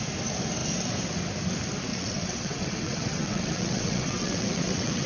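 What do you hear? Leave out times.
Steady outdoor background noise with a low, even hum like vehicle traffic, and no distinct events.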